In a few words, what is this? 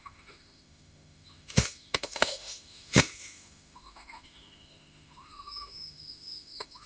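coconuts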